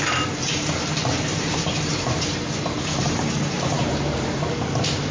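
Beef liver and yogurt sizzling wetly in a metal karahi while a spatula stirs it, with a few short scrapes of the spatula against the pan. The yogurt is being fried into the liver.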